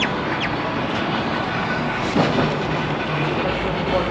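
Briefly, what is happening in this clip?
Outdoor street ambience.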